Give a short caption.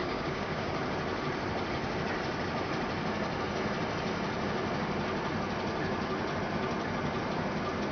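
Class 09 diesel shunter's English Electric six-cylinder engine running steadily as it slowly draws a rake of diesel locomotives along the yard.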